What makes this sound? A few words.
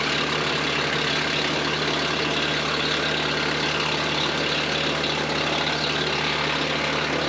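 wood chipper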